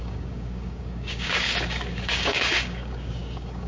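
Small plastic bag of diamond-painting rhinestones rustling as it is handled, in two short bursts.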